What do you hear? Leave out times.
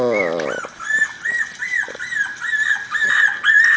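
Dog whimpering.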